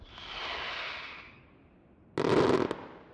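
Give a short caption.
Fireworks display.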